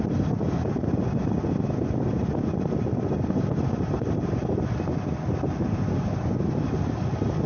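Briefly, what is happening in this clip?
Steady road and engine noise inside a vehicle cab cruising at highway speed, with wind rushing past.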